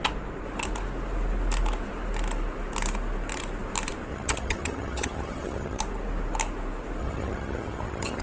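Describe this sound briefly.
Irregular small clicks and light metal knocks from a Timemore Chestnut C2 hand coffee grinder being taken apart by hand, its base unscrewed to get at the stainless steel burr.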